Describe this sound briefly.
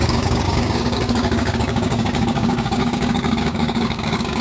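Twin-turbocharged 383 cubic inch V8 of a VH Holden Commodore drag car running loud and steady at low speed close by as the car rolls off.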